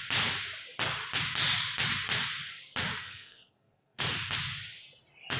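Chalk on a chalkboard as numbers are written and arrows drawn: about a dozen sharp taps, each followed by a scratchy hiss that fades, with a brief pause about three and a half seconds in.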